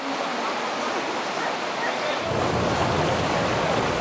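Floodwater rushing steadily, with a constant watery noise. It fades in at the start and grows fuller and deeper about halfway through.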